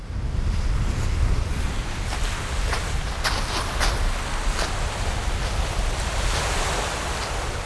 赤崁村, Baisha Township - Sound of the waves
Sound of the waves, at the beach
Zoom H6 Rode NT4
22 October 2014, 11:29